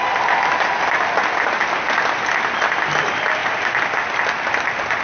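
Audience applauding steadily: a dense spatter of many hands clapping.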